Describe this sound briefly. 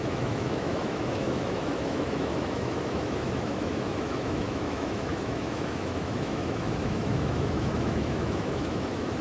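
Steady downpour of rain falling on clay tile roofs and garden foliage, an even hiss that holds at one level throughout.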